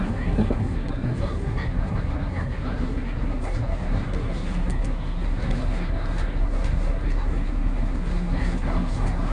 中山區劍潭里, Taipei City - soundmap20121117
Conversation sound on the MRT, sony pcm d50+OKM2